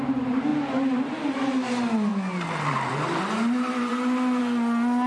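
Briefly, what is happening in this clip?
Peugeot 206 rally car engine under hard driving on a tarmac stage.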